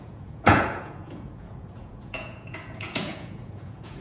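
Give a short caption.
Knocks and metal clanks from a hydraulic bottle-jack wood-bending press being let down and its steel bending strap handled.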